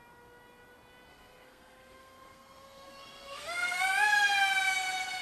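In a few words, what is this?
RC plane motor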